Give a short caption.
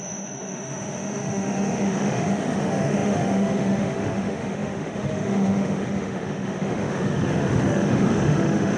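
E7 series Shinkansen train running past: a steady rush of wheel and air noise over a low hum.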